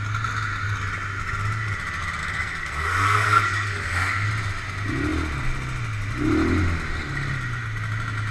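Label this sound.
ATV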